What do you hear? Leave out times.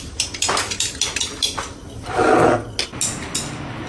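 A ceramic bowl being handled on a stone countertop: a series of sharp clinks and taps.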